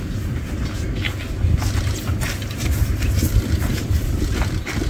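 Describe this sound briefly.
Vehicle engine idling: a steady low rumble.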